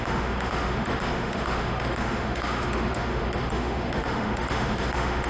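Table tennis ball clicking off the paddles and the table in a steady warm-up rally, about three or four sharp ticks a second, over a steady low hum.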